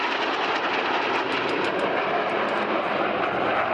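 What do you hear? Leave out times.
A formation of Northrop F-5 jet fighters flying past, their turbojets making a loud, steady jet roar.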